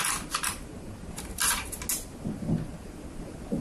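Several light plastic clicks and taps as the battery-slot sliders and springs are pressed back into the plastic frame of an Opus BT-C3100 battery charger, bunched mostly in the first two seconds.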